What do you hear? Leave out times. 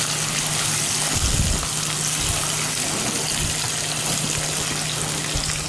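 Melted sugar and butter sizzling and bubbling in a nonstick pan while a silicone spatula stirs it: a steady, even sizzle as the butter cooks into the caramel.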